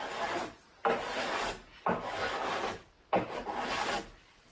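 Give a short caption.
Wooden hand plane cutting shavings along the edge of a solid-wood board.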